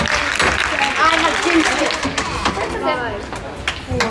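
Scattered, fairly faint voices inside an indoor soccer arena, with one sharp knock about half a second in and a few lighter knocks after it.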